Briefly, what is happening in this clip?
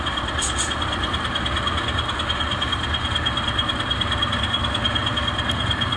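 N scale switcher locomotive with a diesel engine sound, running steadily while it pulls cars, over a constant high whine.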